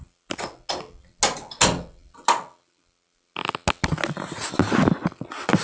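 Footsteps, a knock about every half second, then after a short pause a quick run of clicks and knocks as a door and a light switch are worked.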